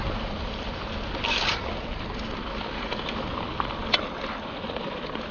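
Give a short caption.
Hardtail mountain bike rolling along a rocky dirt trail. A steady low rumble of knobby tyres on dirt and gravel mixes with wind on the camera microphone, broken a few times by short sharp rattles or knocks.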